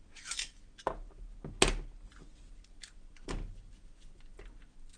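Small screwdriver and plastic parts of a Voopoo Drag vape mod clicking and tapping as it is taken apart, a screw being removed to free the circuit board: a few light clicks, the sharpest about two seconds in.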